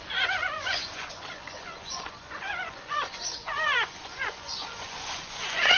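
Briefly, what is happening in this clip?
Newborn French bulldog puppies crying, a string of short, high-pitched squeals and whines with a wavering pitch, one after another.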